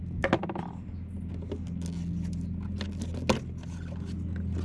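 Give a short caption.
Scattered clicks and light metallic clinks of hands and a hand tool working plastic clips and connectors on a car's wiring harness beside the radiator fan shroud, over a steady low hum.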